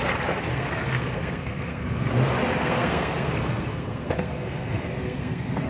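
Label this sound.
car engine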